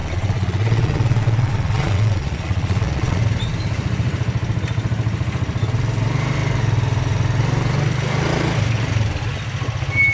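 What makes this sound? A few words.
motorcycle engine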